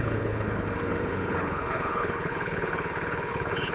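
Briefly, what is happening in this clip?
Motorcycle engine running steadily as the bike is ridden.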